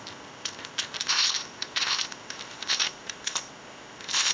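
Plastic gear cube being twisted by hand: sharp plastic clicks and several short clattering bursts as its gear pieces turn and mesh.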